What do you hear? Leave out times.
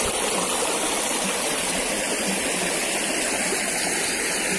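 Small shallow creek flowing, a steady trickle and babble of water.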